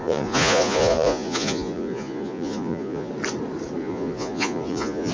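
Handling noises of unboxing: scattered clicks and rustles, with a short burst of crinkling about half a second in.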